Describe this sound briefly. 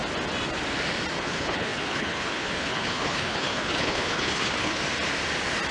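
Steady rushing of heavy rain and running floodwater in a storm.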